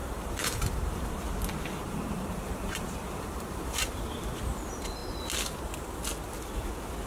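Sharp snaps and cracks of dry twigs and brushwood under boots and hands, about six scattered roughly a second apart, over a low, steady woodland background.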